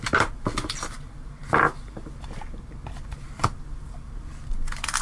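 Trading cards and foil pack wrappers being handled: scattered short rustles and crinkles, with a longer run of crinkling near the end.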